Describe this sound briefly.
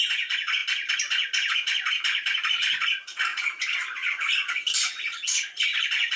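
Several budgerigars chattering and chirping continuously in a busy warble, with occasional short sharp clicks.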